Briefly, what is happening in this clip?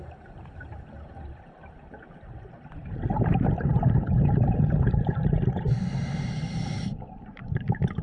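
Scuba breathing through a regulator, heard underwater.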